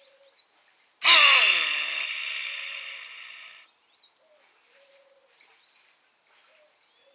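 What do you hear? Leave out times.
A capybara barking.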